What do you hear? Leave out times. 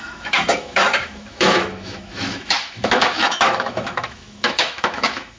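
Metal clinks, knocks and scrapes of a steel PC case and expansion-slot bracket as an old FireWire PCI card is worked loose and pulled out of its slot.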